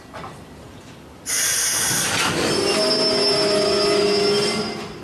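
Brakes of a freight train's Koki 104 container wagons squealing as the train slows: a sudden loud hiss with several steady squealing tones starts about one and a half seconds in, lasts about three seconds, then fades.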